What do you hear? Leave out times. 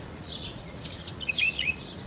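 House sparrows chirping at a feeding spot.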